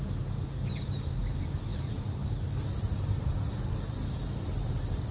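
A steady low rumble carries a few faint, scattered bird chirps, about half a second in, in the middle and near the end.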